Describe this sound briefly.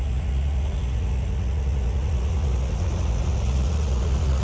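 Tractor engine running steadily at a constant speed while pulling a landscape rake across the lawn.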